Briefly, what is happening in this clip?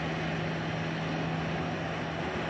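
Boeing 737-900ER's twin CFM56-7 turbofan engines running at taxi power as the airliner rolls past, a steady jet rumble and hiss.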